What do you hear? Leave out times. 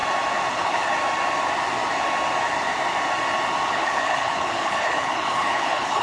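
Hand-held hair dryer running steadily, a rush of blown air with a thin steady whine over it.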